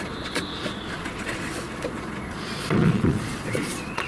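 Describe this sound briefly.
Plastic parts of a downpipe rain collector being handled and pushed together: the mesh filter insert going into its housing and the plastic reducer pieces being fitted, giving scattered sharp clicks and taps.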